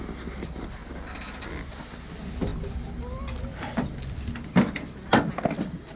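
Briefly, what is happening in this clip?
Pickup passenger truck's engine running at a standstill, a steady low rumble, with a few sharp knocks and thumps as people climb down from its rear bed onto a plastic stool.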